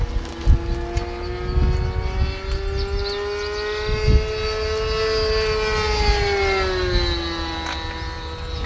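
A radio-controlled model aircraft's engine running with a steady buzz, its pitch rising slowly and then falling back about seven and a half seconds in. A couple of light knocks sound over it.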